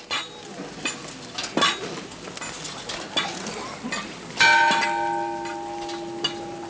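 Scattered clicks and knocks, then a bell struck once about halfway through, ringing on with a clear, slowly fading tone.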